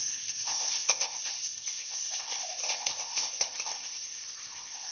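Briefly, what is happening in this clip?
Onion and tomato sizzling in oil in a non-stick frying pan, with a steady hiss.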